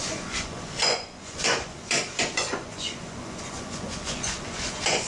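Kitchen clatter during food preparation: a handful of sharp, irregular knocks and clinks of utensils and dishes on a counter, with one more near the end.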